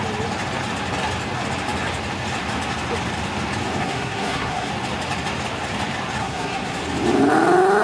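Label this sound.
race car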